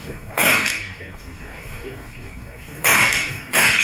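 .22 calibre free pistols firing three single shots on the line: one about half a second in, then two close together near the end, a little over half a second apart. Each crack trails off in a short echo.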